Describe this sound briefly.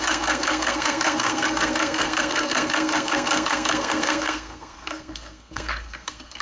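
Singer 328K sewing machine sewing a straight stitch with twin needles through two layers of cotton muslin: a steady motor hum under a fast, even clatter of needle strokes.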